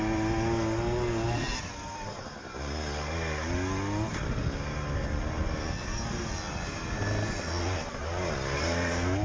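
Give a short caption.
KTM 50 two-stroke motocross bike engine revving hard under throttle, its pitch climbing and falling again and again.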